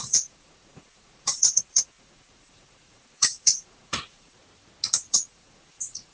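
About a dozen sharp, quiet clicks of computer input, coming irregularly in small clusters of two or three.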